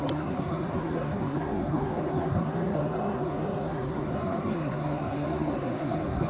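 An engine running steadily: an even low hum with a few held tones. A single sharp click about a third of a second in.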